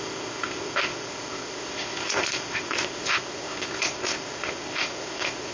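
Irregular light clicks and taps, about fifteen in all, from fingers handling the plastic parts and wiring inside the opened back of a coffee machine.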